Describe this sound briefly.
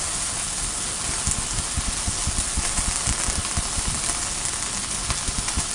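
Beef burger patty sizzling steadily in a non-stick frying pan on low heat, with a fine crackle of spitting fat.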